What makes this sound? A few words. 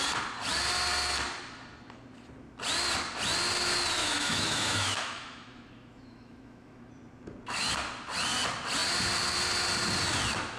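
drill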